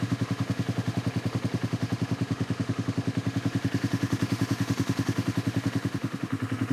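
Quad (ATV) engine running steadily under way, an even throb of about ten pulses a second.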